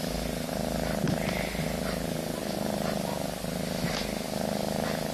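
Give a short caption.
Domestic cat purring steadily at close range.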